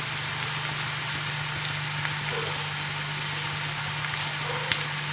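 Sliced onions sizzling steadily in hot oil in a pan, frying on their way to light brown.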